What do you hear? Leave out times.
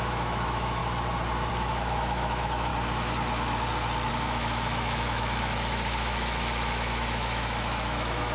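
Tractor diesel engine running steadily under load while pulling a rotary tiller whose blades churn the soil, heard from close beside the machine.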